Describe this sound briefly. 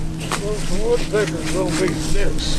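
Barbed wire being pulled taut on a fence: scattered clicks and scrapes of the wire against the posts, over a steady low hum.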